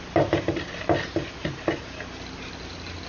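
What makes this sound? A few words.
screwdriver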